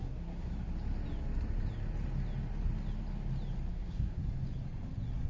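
An engine running steadily at a constant low pitch, with a bird giving short, high, falling chirps over it in the middle.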